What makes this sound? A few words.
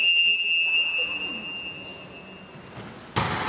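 whistle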